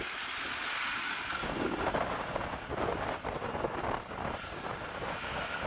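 Strong gusty wind buffeting the microphone, rising and falling unevenly in rough rushes.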